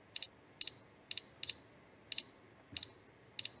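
Light-gate data logger ('beepy box') beeping each time the light gate's infrared beam is blocked, here by a passing hand and then a sheet of paper. Seven short, high-pitched beeps at uneven intervals, each a quick double pip.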